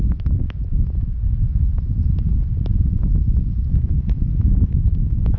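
Burton Step On snowboard bindings clicking irregularly as the board rides through powder, over loud wind rumble on the action-camera microphone. The clicking is a little movement of the boot at the binding's toe clips, typical of a footbed not adjusted to the boot size.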